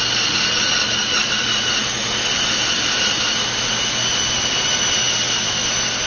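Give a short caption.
Bandsaw cutting through a wooden block: a steady rasping saw-cut over the motor's hum.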